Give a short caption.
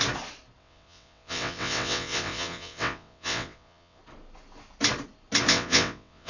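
Typing on a keyboard.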